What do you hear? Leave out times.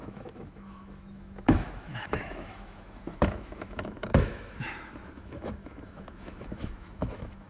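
Plastic retaining clips of a Fiat 500X door trim panel popping loose as the panel is pulled away from the door: about five loud sharp snaps, with smaller clicks and knocks between them.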